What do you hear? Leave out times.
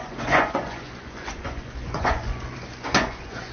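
Work boots climbing an aluminium ladder.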